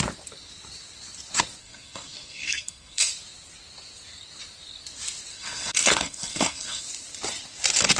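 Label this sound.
rustling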